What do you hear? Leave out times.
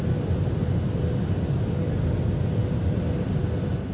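Airliner cabin noise at cruise: a steady low roar of jet engines and rushing air.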